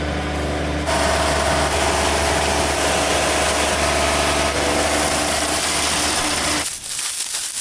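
Rice combine harvester running steadily: a loud, even machine drone. Near the end it gives way to a few crisp rasps of a hand sickle cutting through rice stalks.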